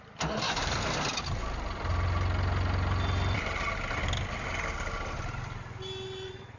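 Mahindra Yuvo 575 DI tractor's four-cylinder diesel engine starting on the key about half a second in, then running, louder between about two and three and a half seconds in and dipping briefly near the end.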